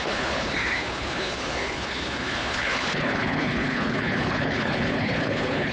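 Crow-like cawing calls, about three short caws roughly a second apart, over a steady background hiss. About two and a half seconds in, the sound cuts abruptly to a steady low hum.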